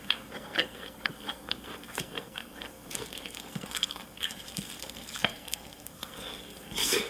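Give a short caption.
Close-miked chewing and biting of grilled chicken leg and omelette rice: many short, sharp mouth clicks, with a couple of denser, noisier stretches of chewing.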